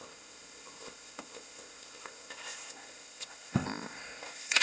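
Small faint clicks and taps of needle-nose pliers and a plastic blade fuse against the fuse box as a new 20-amp fuse is pushed into its slot. This is followed near the end by a sudden louder thump and sharp rustling handling noises.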